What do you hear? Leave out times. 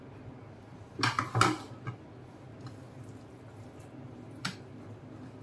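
Sharp knocks and clatter of a silicone spatula and metal pans as soft barfi mixture is scraped from a pan into an aluminium tray.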